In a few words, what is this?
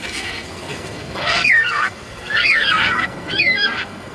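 cockatoo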